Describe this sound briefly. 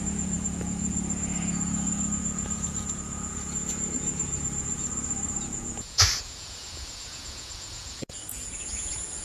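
Insects droning with a steady high tone.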